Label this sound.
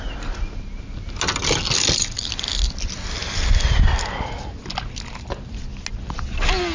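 outboard motor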